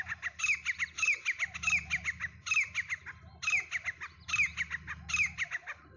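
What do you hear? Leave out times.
Grey francolin calling.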